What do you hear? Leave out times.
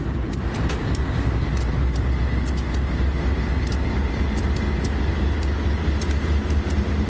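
Several Union Pacific diesel-electric locomotives passing at close range.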